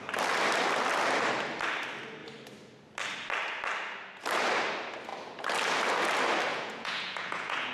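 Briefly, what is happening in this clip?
A group of people clapping hands in a gym.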